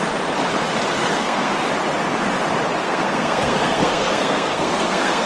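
Shallow creek water rushing steadily close to the microphone, an even hiss-like wash with no separate splashes standing out.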